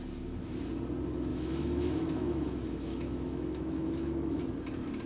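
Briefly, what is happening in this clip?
Double-decker bus's engine cooling fan whining along with the drone of the bus in motion, heard from inside the bus.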